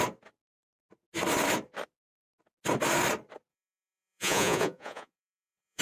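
Parkside Performance cordless impact driver hammering screws into a wooden beam: five short bursts of about half a second each, one screw per burst, about a second and a half apart.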